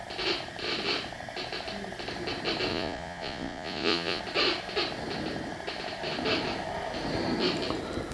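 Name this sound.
metal detector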